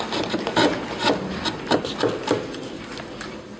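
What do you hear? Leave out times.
Hand carving chisel paring into a block of wood: a dry scraping cut with many sharp clicks as shavings come away.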